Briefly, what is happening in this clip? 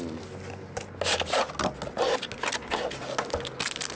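Clear plastic wrapping from a trading-card box being peeled off and crumpled in the hands: a run of irregular crinkling crackles.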